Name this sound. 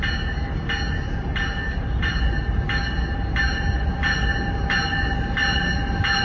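train bell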